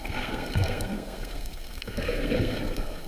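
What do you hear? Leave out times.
Muffled underwater sloshing and bubbling of sea water around a submerged camera, irregular and shifting, with a few sharp knocks.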